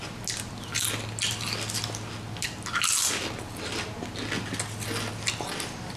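Close-up mouth sounds of someone eating potato chips: several sharp crunches, the loudest about three seconds in, then softer chewing. A faint steady low hum runs underneath and stops near the end.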